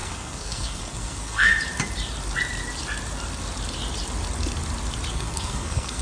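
A few short bird calls, each sliding down in pitch to a brief held note, the first and loudest about one and a half seconds in. Under them are faint high chirping and a low steady rumble.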